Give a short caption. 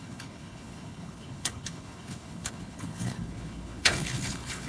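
Large beetles slamming into a window screen.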